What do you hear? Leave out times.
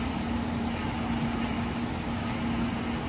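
Hollow charcoal briquettes being stood up and set against one another, giving a few sharp knocks and clinks.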